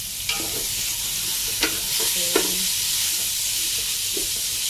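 Julienned ginger frying in hot oil in a metal pot, a steady sizzle, while a wooden spatula stirs it and knocks sharply against the pot several times.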